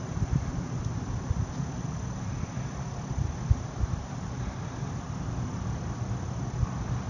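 Steady high-pitched chirring of insects, with a faint irregular low rumble underneath.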